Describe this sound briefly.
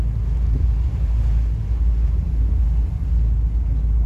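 Wind buffeting the microphone aboard a moving boat on open water: a steady, heavy low rumble with the wash of the water beneath it.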